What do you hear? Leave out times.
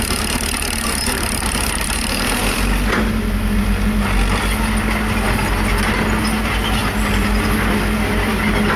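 Small crawler bulldozer's diesel engine running steadily while it pushes dirt, with a few short sharp clanks.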